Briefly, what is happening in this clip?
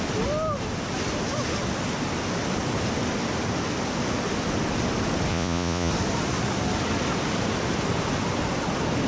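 Whitewater rapids rushing loud and steady around an inflatable raft.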